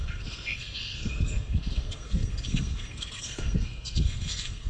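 Outdoor ambience: small birds chirping on and off, over a faint, uneven low rumble.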